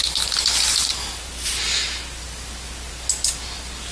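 Computer keyboard typing in a quick run of keystrokes for about the first second, then a faint pair of clicks a little past three seconds in as the search is run.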